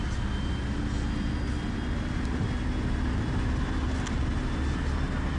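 City bus running in traffic, heard from inside the cabin: a steady low rumble of engine and road noise with a faint steady hum. A single short click about four seconds in.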